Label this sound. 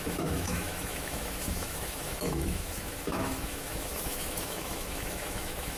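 frying food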